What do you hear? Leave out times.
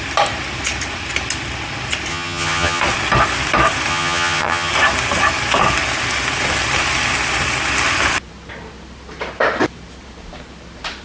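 Marinated beef bulgogi sizzling in a hot ceramic frying pan.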